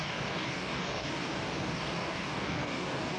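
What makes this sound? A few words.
aircraft engine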